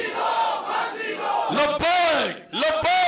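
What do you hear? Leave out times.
Slogan chanting at a rally: a man shouting slogans through a microphone and PA, answered by a crowd shouting in unison. The shouts are long and drawn out.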